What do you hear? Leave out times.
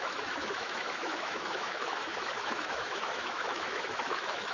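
Shallow river water flowing and babbling over stones and a line of boulders, a steady, even rush of water.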